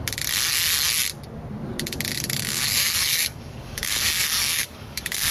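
Fishing reel buzzing in about five bursts of roughly a second each, with short gaps between, while a hooked fish bends the rod.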